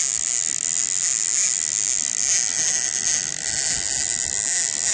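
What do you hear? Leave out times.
Fishing reel ratcheting in several long stretches broken by short pauses.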